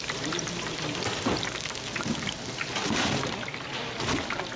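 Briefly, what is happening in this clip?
Hot oil crackling and sizzling as food deep-fries.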